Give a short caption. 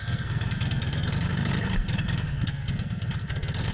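Motorcycle engine running at idle.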